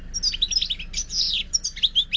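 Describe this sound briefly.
European goldfinch singing: long runs of rapid, high twittering and trills, broken by a few brief pauses.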